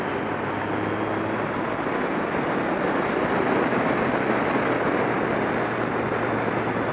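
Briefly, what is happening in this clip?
Motorcycle riding at steady speed, heard from a camera on the bike: mostly wind rushing over the microphone, with the engine's steady low hum underneath.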